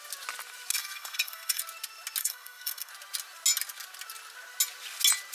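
Wrench and socket clicking and clinking on steel bolts: irregular sharp metallic clicks, a few of them louder.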